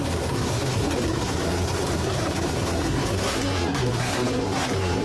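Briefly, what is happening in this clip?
Top Alcohol Funny Car engines.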